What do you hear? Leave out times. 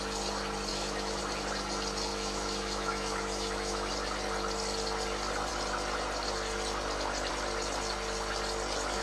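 Lelit PL81T espresso machine's pump running steadily as water flows through the group head into a thermofilter during a brew-temperature test. It is a constant hum with water rushing, starting at once and holding level.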